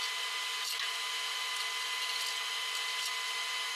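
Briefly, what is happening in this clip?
Hand work on a disc brake hub and rotor being fitted to a front spindle: a few sharp metal clicks and taps.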